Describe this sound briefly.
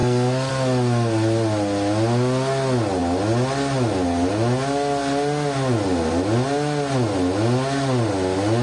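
Two-stroke chainsaw cutting into a trembesi root.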